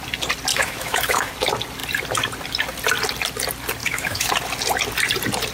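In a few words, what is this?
wet cloth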